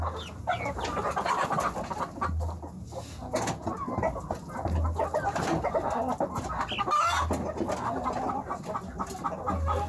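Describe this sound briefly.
Chickens clucking.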